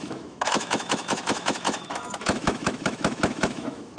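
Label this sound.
grenade launcher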